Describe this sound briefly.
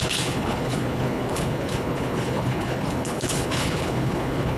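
Butcher's knife cutting and scraping raw beef off the rib bones while the meat is trimmed by hand.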